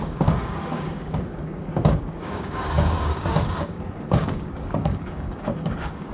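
A Ford F-450's engine running low and steady as it slowly backs a fifth-wheel RV over gravel, with the tyres crunching and popping stones now and then.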